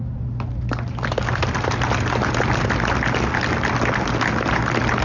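An audience applauding: clapping starts about half a second in, builds quickly, and holds steady.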